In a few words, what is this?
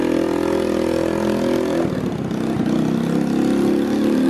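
go-kart engine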